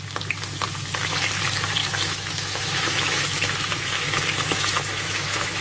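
Potato sticks sizzling and crackling in hot oil in a frying pan, over a steady low hum.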